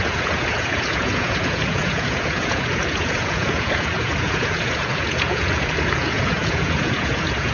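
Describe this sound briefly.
Steady, even rush of flowing river water, unchanging throughout.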